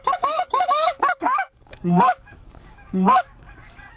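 Specklebelly (white-fronted goose) calls: a loud, quick run of about eight yelping two-note calls in the first second and a half, then three single calls spaced about a second apart, with fainter calling of the flock underneath.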